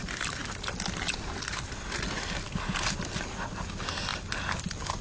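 Chewing and eating sounds, wet mouth clicks and smacks, with small crackles as grilled fish is pulled apart by hand.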